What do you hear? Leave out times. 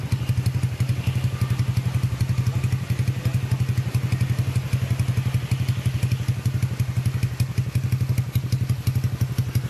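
A Honda Vario 150 scooter's single-cylinder engine, bored up with a 59 mm piston, idling steadily through a CLD Racing C3 round aftermarket exhaust. It gives an even, unbroken exhaust pulse at a constant low pitch, with no revving.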